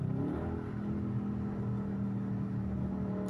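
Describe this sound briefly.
Dodge Charger R/T's 5.7-litre HEMI V8 heard from inside the cabin at highway speed, a steady engine drone.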